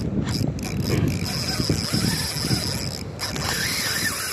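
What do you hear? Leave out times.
Spinning reel's drag clicking rapidly as a hooked chinook salmon pulls line off against it while the reel is worked.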